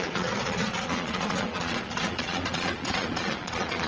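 Engine of a Buick Regal drag car idling with an uneven, pulsing beat as the car rolls by at low speed.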